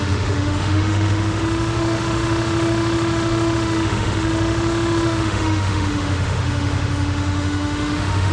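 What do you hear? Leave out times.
A forklift engine runs under load as it carries a bundle of strand board into a trailer, its pitch rising and falling as it works.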